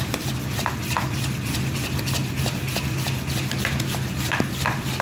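Spoon beating thick gram-flour batter in a stainless steel bowl: wet scraping and slapping with scattered sharp clinks of the spoon against the bowl, over a steady low hum. The batter is being whipped to lighten it so the pakoras puff up.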